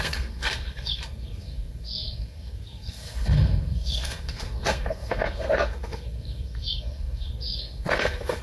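Plastic packaging rustling and crinkling as it is handled and opened, with a dull bump about three seconds in and a sharp crackle near the end. Small birds chirp faintly in the background.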